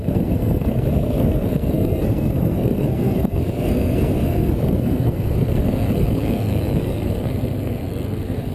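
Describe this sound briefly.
KTM 690 SMC R's single-cylinder engine running under way.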